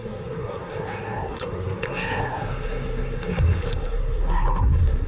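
Young kittens meowing: about five short, high calls, several falling in pitch, some from two kittens close together. Two low thumps near the middle are the loudest sounds.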